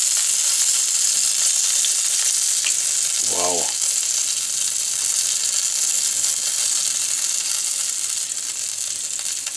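Whole chicken sizzling on a gas grill's rotisserie as it is basted with an oil, rub and cornmeal paste: a steady high sizzle that slowly grows fainter. A short hummed voice sound about three and a half seconds in.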